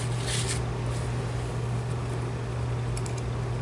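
Paper towel rubbed and pressed over a small tin disc to dry it: a brief rustle about half a second in. A steady low electrical hum runs underneath, with a few faint ticks near the end.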